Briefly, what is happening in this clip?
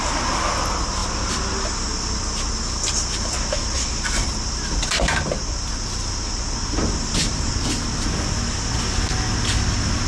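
Sharp clinks and knocks of steel bowls and utensils on a stone-topped worktop, a handful of times, over a steady low mechanical hum and a faint high steady whine.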